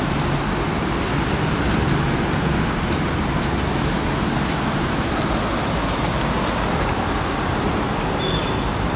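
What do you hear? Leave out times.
A steady low outdoor rumble, with short, high bird chirps scattered through it.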